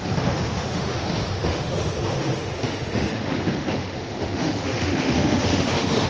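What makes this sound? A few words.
waterfall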